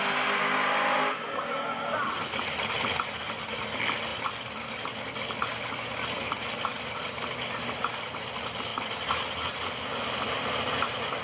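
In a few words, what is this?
drag car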